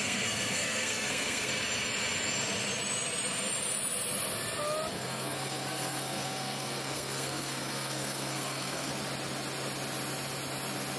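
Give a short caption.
Small gas turbine engine running with a loud rushing noise and a high whine.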